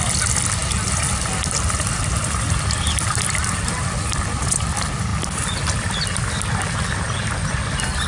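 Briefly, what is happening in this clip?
Liquid trickling and dribbling into a pot of simmering curry as it is poured from a bowl and squeezed from a hand, with a few sharp clicks.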